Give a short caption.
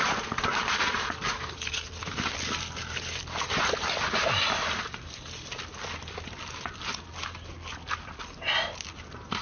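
Hands handling bamboo shoot pieces and lemongrass stalks in a large metal wok: scattered scrapes and clicks.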